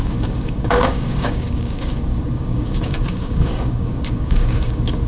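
Foil trading-card packs being handled and set down on a table: light scattered taps and clicks, with one sharp click about half a second in, over a low steady hum.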